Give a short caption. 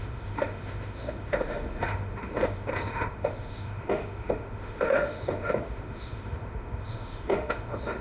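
Irregular clicks and knocks of a metal oven rotisserie rod and its forks being handled as a whole chicken is fitted onto it.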